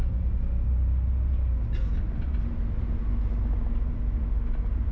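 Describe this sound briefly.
City bus running along a snowy road: a steady low engine-and-road rumble.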